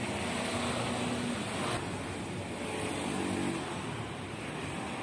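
Road traffic: motor vehicle engines passing, swelling twice, with one sharp click about one and a half seconds in.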